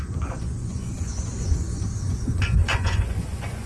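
A few light metallic clicks, about two and a half to three seconds in, as bolts and hardware are handled and fitted into the steel side armor's brackets under the Bronco. A steady high insect drone sounds throughout.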